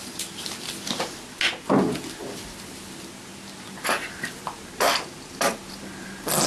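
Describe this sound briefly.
Plastic acrylic paint bottles being handled on a table: scattered light clicks and knocks of caps and bottles, with a few brief soft rustles as paint is squeezed out into a plastic tray.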